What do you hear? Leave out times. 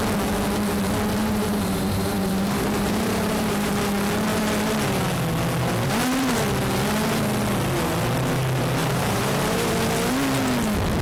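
Multirotor drone's motors and propellers whining loudly and steadily, heard from the aircraft's own microphone.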